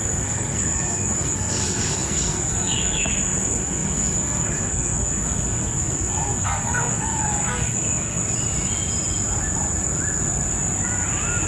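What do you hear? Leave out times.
Dusk ambience of insects and birds: a steady, high-pitched insect drone such as crickets.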